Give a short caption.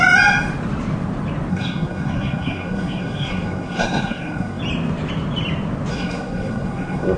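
Captive parrots and other birds calling in a room: scattered short chirps and clicks throughout.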